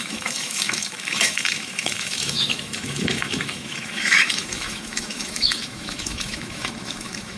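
Light rain pattering with a steady hiss and scattered drips ticking, one sharper tick about one and a half seconds in.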